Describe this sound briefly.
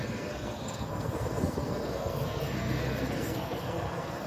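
Semi-trucks' air horns sounding as the trucks drive past in convoy: several long blasts, some warbling between tones and one falling in pitch as its truck passes. Between the blasts, diesel engines run as the trucks go by.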